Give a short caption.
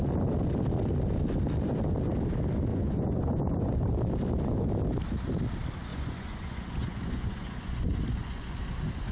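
Wind buffeting a phone's built-in microphone.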